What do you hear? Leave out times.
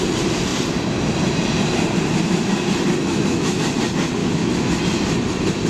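A long freight train of empty open-top gondola cars rolling past: a steady loud rumble of steel wheels on the rails, with light clickety-clack wheel clatter.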